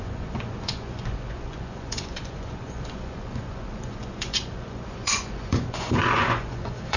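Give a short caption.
Scattered sharp clicks and taps of a Phillips screwdriver and fingers on the sheet-metal chassis of a Lenovo ThinkCentre E73z all-in-one as small screws are backed out and a steel panel is handled, over a low steady hum.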